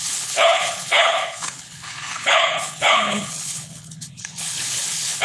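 A dog barking in pairs, two quick barks at a time, three times over.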